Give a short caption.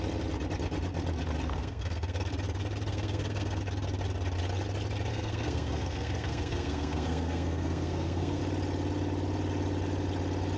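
Mega truck's engine running hard under load, heard close up from under the truck.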